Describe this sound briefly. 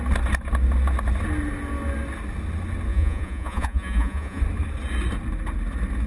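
Off-road vehicle's engine heard from its bonnet, over a heavy low rumble, its revs repeatedly rising and falling as it works along a rough bush track. Scattered knocks and bangs come through from the vehicle jolting over rocks.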